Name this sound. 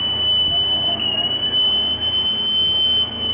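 boatswain's call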